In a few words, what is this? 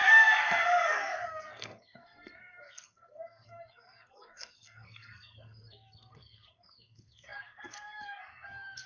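rooster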